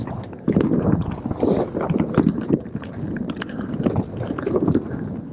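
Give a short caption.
Mountain bike riding down a dirt singletrack: tyres rolling over dirt and roots, with frequent irregular knocks and rattles from the bike as it goes over bumps.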